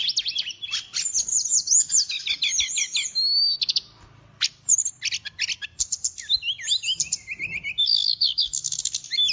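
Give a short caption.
Caged sikatan rimba dada coklat (jungle flycatcher) singing continuously in full voice: a rapid, varied run of high warbling phrases, trills and sharp chips with only brief pauses.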